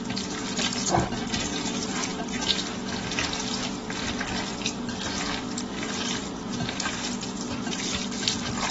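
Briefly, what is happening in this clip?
Bare hands squishing and kneading a wet ground chicken meatloaf mixture in a glass bowl, with soft, irregular wet squelches and small clicks. A steady low hum runs underneath.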